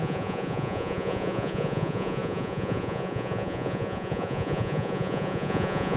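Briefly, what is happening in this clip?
Steady rain falling during a thunderstorm, over a steady engine-like hum.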